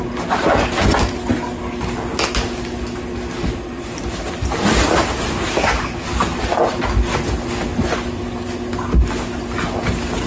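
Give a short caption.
A husky puppy scrabbling at and climbing over a fabric pop-up tent on a wooden floor.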